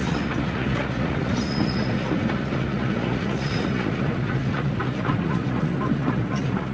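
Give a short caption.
A train rolling past at close range, with its wheels clicking over the rail joints in a steady rumble.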